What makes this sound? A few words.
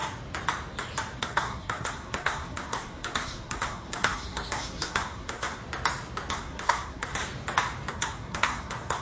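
table tennis ball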